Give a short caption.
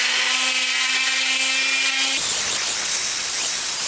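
A series of electric woodworking power tools, saws and sanders, running on teak strips.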